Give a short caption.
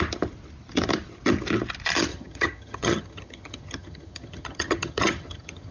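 Plastic strapping band strips rustling, scraping and clicking irregularly as they are tucked and pulled through a tight weave.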